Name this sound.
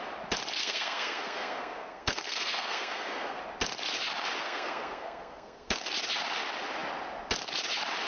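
rifle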